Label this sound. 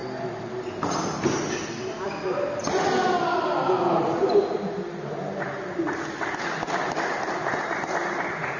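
badminton racket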